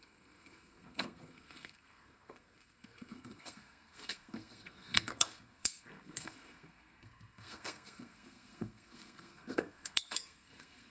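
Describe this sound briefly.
Hands working on the rear wiper motor and its spindle: irregular clicks, taps and knocks of small hard plastic and metal parts being handled, with some rubbing in between.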